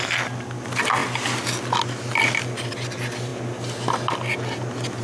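Scattered clicks, knocks and short scrapes of a badly corroded fuel pump driver module being picked up off a concrete floor and handled, with two sharper knocks, one about a second in and one about four seconds in.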